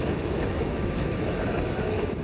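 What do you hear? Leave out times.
Freight train of open-top hopper cars rolling past close by, steel wheels running on the rails in a loud, steady, continuous noise.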